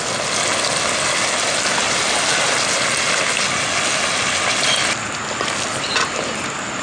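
Tamarind extract squeezed by hand, dripping and splashing into a pot of simmering curry: a steady hiss that drops about four and a half seconds in. A few light knocks follow as a wooden spoon stirs the aluminium pot.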